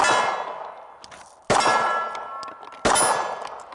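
Three 9mm pistol shots from a Glock 19 Gen 5, about a second and a half apart. Each shot is followed by a long ringing decay, typical of rounds striking small steel plate targets.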